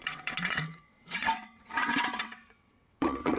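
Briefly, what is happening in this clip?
Chunks of ice clinking and knocking into a thick glass beer mug, a long run of sharp clinks. Later, whisky is poured over the ice, with a faint rising filling tone.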